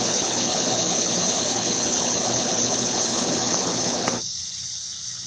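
Steady high-pitched insect chirring over a background hiss. The hiss cuts off suddenly about four seconds in, and the chirring fades toward the end.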